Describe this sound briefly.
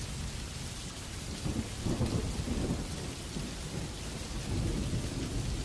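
Steady rain falling, over a low rumble that swells louder a few times.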